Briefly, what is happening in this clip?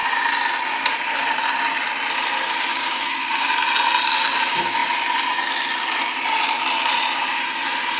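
LEGO Mindstorms EV3 large motor driving the plastic gear train that turns the 360° rotating platform: a steady, unbroken mechanical whir of the motor and meshing gears.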